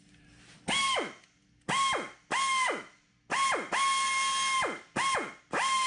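Pneumatic air drill run in short trigger bursts, about seven of them: each time it spins up to a steady high whine with a hiss of exhaust air, then winds down with falling pitch when the trigger is let go. Near the end the pitch sags briefly and recovers.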